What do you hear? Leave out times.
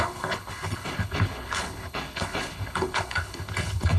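Irregular handling noise as a rubber washing machine door seal is worked by hand onto the lip of the outer tub: scattered taps, knocks and rubbing, with a few sharper clicks.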